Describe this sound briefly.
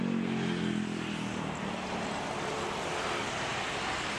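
Wide-body twin-jet airliner landing.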